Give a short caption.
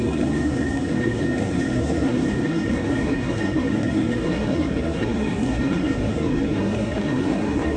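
Boeing 737's twin jet engines at takeoff thrust, heard from inside the cabin during the takeoff roll.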